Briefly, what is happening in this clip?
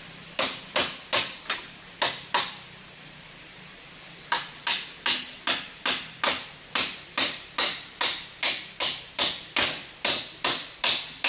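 Hammer driving nails into a wooden roof frame.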